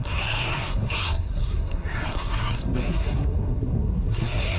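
Spinning fishing reel working under the load of a hooked shark, in repeated short spells of ratcheting mechanical noise, with a steady low rumble of wind underneath.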